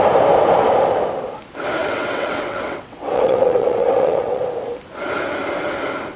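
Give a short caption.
A man taking slow, deep breaths in and out to recover after a set of push-ups.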